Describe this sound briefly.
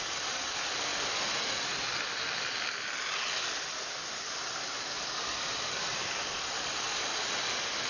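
Lionel 246 toy steam locomotive and its cars running laps on tubular three-rail track laid on a car's sheet-metal panel.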